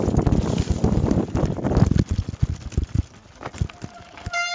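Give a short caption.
Mountain bike rattling and clattering down a rough dirt trail, with wind buffeting the microphone.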